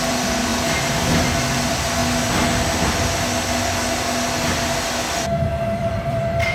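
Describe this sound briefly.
A hydraulic power pack running steadily, a constant motor-and-pump hum under a hiss, while a radio-remote-controlled bench moves the piston rod at the cylinder barrel.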